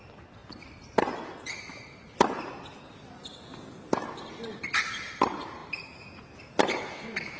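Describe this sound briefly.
Tennis rally on a hard court.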